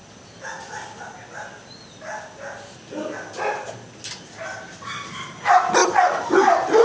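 Shelter dogs barking and yipping, faint and scattered at first, then much louder and more frequent from about five seconds in.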